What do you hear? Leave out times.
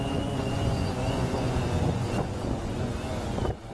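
DJI Phantom 2 quadcopter's four motors and propellers whirring at low throttle, their pitches wavering.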